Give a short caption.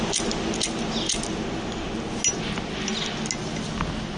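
Flint wheel of a cheap Zippo-style lighter struck with the thumb.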